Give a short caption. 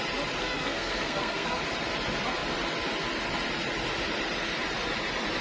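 Band sawmill running steadily.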